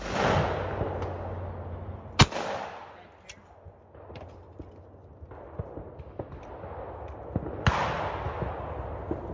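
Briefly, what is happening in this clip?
Shotgun shots on a clay-shooting course. They come at irregular intervals, some single and some in quick pairs. The near ones are loud with a long echoing tail, and others are distant and faint.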